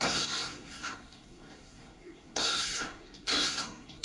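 Metal spatula scraping and clinking against a kadhai as fried cashews are scooped out of the oil into a steel bowl, in about five separate strokes.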